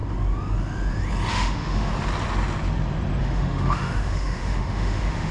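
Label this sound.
RC car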